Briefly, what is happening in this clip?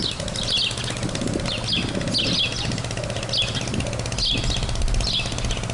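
Small birds calling repeatedly.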